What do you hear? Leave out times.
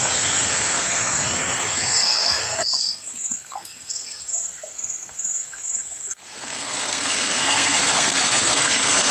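Forest ambience.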